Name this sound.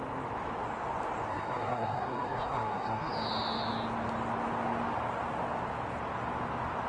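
bird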